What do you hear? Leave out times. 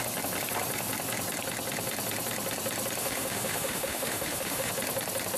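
Miniature live steam engine running at a rapid, even beat, a steady mechanical knocking and chuffing.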